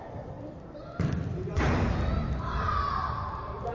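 A football taking one hard impact, a single loud thud about two seconds in, followed by players' voices calling out across the indoor pitch.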